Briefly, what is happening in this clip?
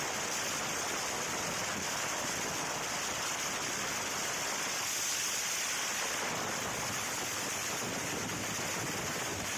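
Ground-level fireworks going off in a dense barrage.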